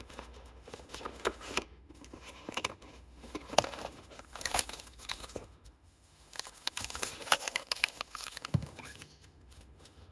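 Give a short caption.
Paper packaging of the MacBook Pro box being handled: crinkling, scraping and tearing as the charging cable is worked out of its paper tray and its paper wrap band is torn off. The sound is an irregular run of clicks and rustles.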